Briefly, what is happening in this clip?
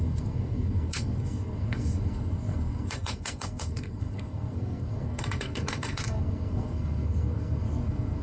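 Sharp plastic clicks from handling a plastic action figure and its clear plastic blister tray.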